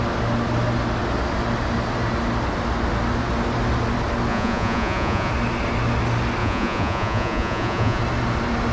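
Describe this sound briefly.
Steady low hum and rumble of an electric commuter train at a station platform.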